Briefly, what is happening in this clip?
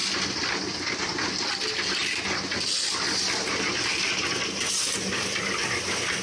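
Portable tilting-drum concrete mixer running steadily, its engine humming evenly under a scattered clatter from the turning drum.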